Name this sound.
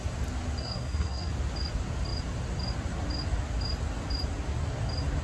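cricket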